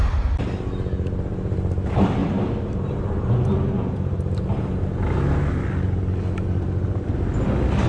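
Honda ADV160 scooter's single-cylinder engine running low and steady at walking pace, with a few knocks as its wheels roll up a ferry's steel loading ramp.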